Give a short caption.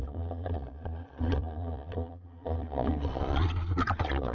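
Water and camera-housing noise heard from a camera submerged in a shallow creek: a loud, uneven low rumble with scattered clicks and scrapes as the water moves around the housing.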